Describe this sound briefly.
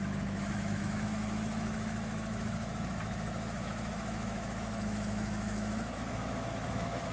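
JCB backhoe loader's diesel engine running steadily under load as the machine is bogged in mud, its engine speed stepping up and down a little several times.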